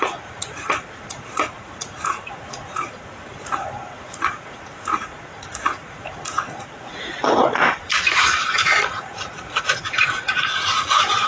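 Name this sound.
screwdriver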